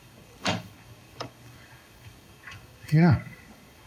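Sharp metallic clicks from a Boxford AUD metal lathe's carriage controls worked by hand: a loud click under a second in, a lighter one about a second in, and a faint one later.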